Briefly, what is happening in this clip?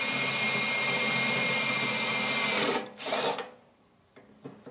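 Ridgid cordless drill boring a hole through the metal casing of a microwave oven.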